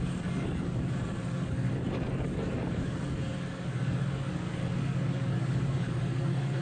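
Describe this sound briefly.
MARC commuter train passing close by.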